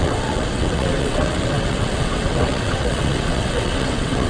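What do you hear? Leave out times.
Airport terminal gate-area ambience: a steady hum with faint, indistinct voices of waiting passengers.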